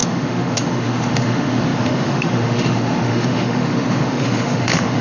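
Small sharp clicks and taps of hard plastic and metal parts being handled as fingers work at a GPS unit's circuit board and connectors, one louder click about five seconds in, over a steady background hum.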